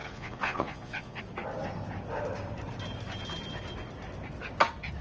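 A dog panting rapidly, about four short breaths a second, with a sharp click about four and a half seconds in.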